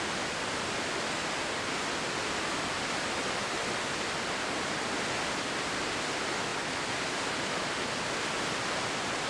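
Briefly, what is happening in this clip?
Steady, unbroken rush of the Crystal River pouring down its falls.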